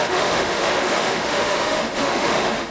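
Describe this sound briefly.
Clog-copying machine's fast-spinning cutters boring out the inside of a pair of wooden clogs: a steady motor hum under a continuous harsh rasp of wood being cut, its loudness wavering as the cutters are guided.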